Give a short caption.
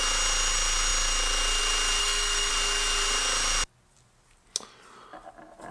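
Cordless drill spinning a small wire wheel against corroded brake caliper parts held in a vise, scrubbing the corrosion off.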